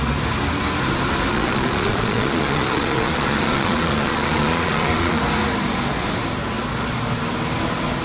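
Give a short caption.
Loud engine of a 40-year-old diesel city bus running under way, with road and wind noise through the open window.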